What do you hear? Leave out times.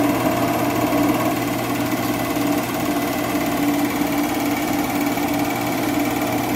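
8mm film projector running: a steady mechanical hum and whir from its motor and film mechanism.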